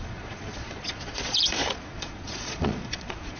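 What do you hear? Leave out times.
Plastic radiator fan shroud assembly being handled and shifted on grass.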